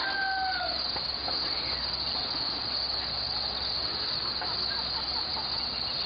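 Steady chorus of crickets trilling, a continuous high-pitched insect drone. A faint, slightly falling call sounds in the first second.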